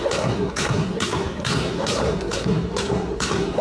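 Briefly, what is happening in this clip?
Skipping with a Crossrope half-pound weighted jump rope.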